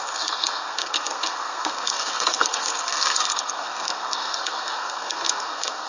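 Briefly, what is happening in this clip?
A small tit bathing in a shallow plastic dish of water: repeated splashing and fluttering, with about five louder flurries, over a steady patter of small ticks and drips.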